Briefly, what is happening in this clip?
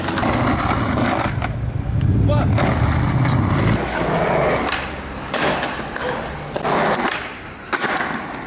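Skateboard wheels rolling on concrete pavement, with several sharp clacks of the board hitting the ground.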